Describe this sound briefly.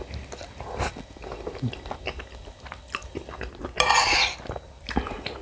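Close-miked eating sounds: wet chewing and lip smacking on lontong with gulai and rice vermicelli, with small clicks of a spoon against the plate.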